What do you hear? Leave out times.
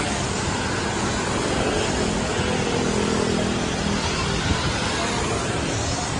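Street traffic: cars and motorcycles passing close by over a steady road hum, each one swelling and fading as it goes past.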